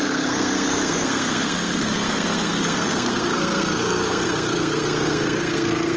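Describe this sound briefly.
Corded reciprocating saw with a metal-cutting blade running continuously as it cuts a circle through wooden roof decking. It starts suddenly, and its pitch wanders up and down as the blade bites.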